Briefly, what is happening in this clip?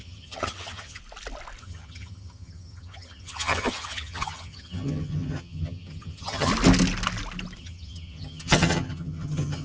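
Water splashing and sloshing around a small fishing boat, with knocks and handling noise in the boat and a low wind rumble on the microphone.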